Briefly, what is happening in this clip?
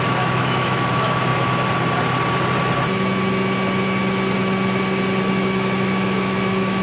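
Idling vehicle engine, a steady hum with a few constant tones.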